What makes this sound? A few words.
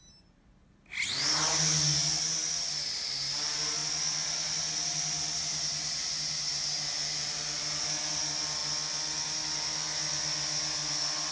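drone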